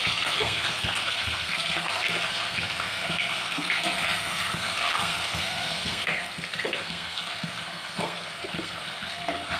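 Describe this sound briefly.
Katla fish pieces frying in smoking-hot mustard oil in an iron kadai.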